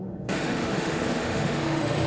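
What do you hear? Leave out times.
Electric motor and hydraulic pump of a Supermach 3-in-1 busbar machine running with a steady hum.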